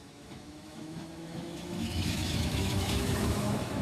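Merseyrail Class 507 electric multiple unit accelerating toward the camera: a faint motor whine rising in pitch, growing from about one and a half seconds in to a loud rumble and hiss of wheels and bogies as the train passes close by.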